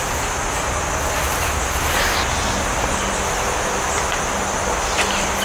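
Steady high-pitched insect chirring in outdoor background ambience, with a few faint ticks.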